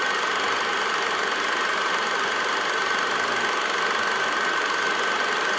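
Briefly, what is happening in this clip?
8mm film projector running steadily: a continuous mechanical whir and clatter with a steady high hum over it.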